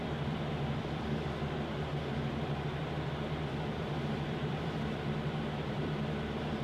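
Steady machine hum with an even hiss, unchanging in level, as from a running fan or air-conditioning unit.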